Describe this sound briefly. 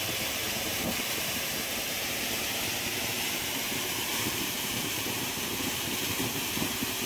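'Cocktail Party' ground fountain firework spraying sparks with a loud, steady hiss.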